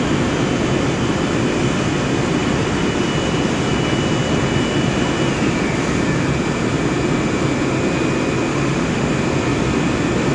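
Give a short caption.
HDPE blown-film extrusion line running during start-up.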